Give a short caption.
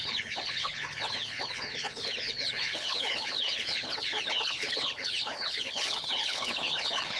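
A flock of chickens clucking and chirping, a dense, steady chatter of many birds at once.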